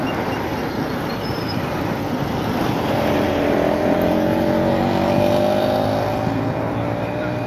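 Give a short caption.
Road traffic noise running steadily.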